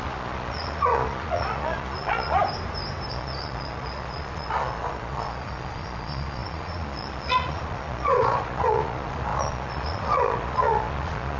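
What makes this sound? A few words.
dog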